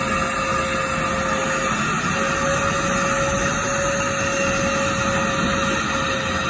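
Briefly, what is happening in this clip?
Parkside PNTSA 20 Li A1 cordless 20 V wet and dry vacuum running steadily while its floor nozzle sucks water off plastic sheeting: an even rush of air with a constant motor whine.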